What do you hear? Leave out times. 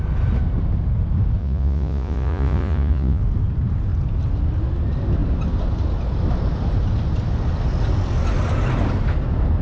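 Street traffic noise: a steady low rumble with vehicles passing now and then.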